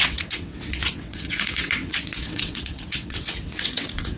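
Plastic wrapper of a chocolate bar crinkling in many quick, irregular crackles as it is unwrapped.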